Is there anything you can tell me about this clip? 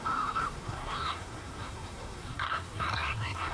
Soundscapes > Nature
We did some birdwatching, and the weather was wonderful! We’ve never seen or encountered so many cranes at once before in our lives! Truly incredible.
cranes, birdwatching, MixPre-6